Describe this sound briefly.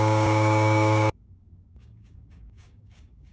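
Corded angle grinder with a sanding disc running against carved wood, in two stretches that start and stop abruptly.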